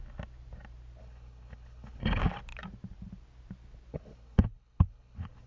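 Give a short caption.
Muffled underwater sound picked up by a submerged GoPro: a steady low hum with scattered clicks and knocks.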